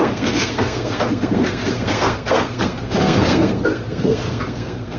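Kitchen rummaging: scattered knocks and clicks of cupboard doors, drawers and containers being handled, with a louder clatter about three seconds in and a sharp knock just after four seconds, over a faint steady hum.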